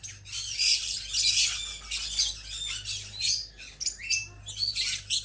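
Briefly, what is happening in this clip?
A flock of small aviary parrots, lovebirds, chattering continuously with shrill chirps and squawks, many birds calling over one another.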